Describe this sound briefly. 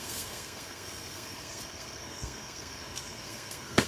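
A steady high-pitched insect drone, with sharp knocks of a machete blade chopping wooden sticks.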